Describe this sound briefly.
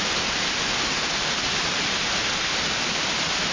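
Steady, even hiss with no distinct sounds standing out.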